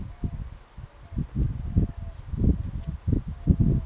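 A carving knife cutting a small wooden figure held in the hand: soft, irregular low scrapes and bumps, with a few faint short squeaks.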